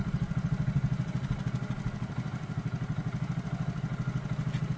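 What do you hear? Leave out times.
Motorcycle engine running steadily at idle.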